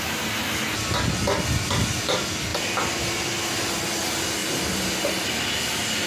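A run of about six sharp hammer knocks on steel, ringing briefly, from about one to three seconds in, as bearings are fitted into the steel frame of a pipe-bending machine. A steady hiss of workshop noise runs under the knocks.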